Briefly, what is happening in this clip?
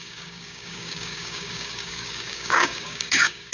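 Minced garlic sizzling in olive oil in a frying pan. The sizzle slowly dies down.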